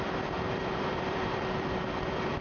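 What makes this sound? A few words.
electric RC plane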